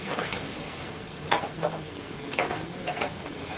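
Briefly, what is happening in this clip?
Wood fire crackling inside a small iron stove.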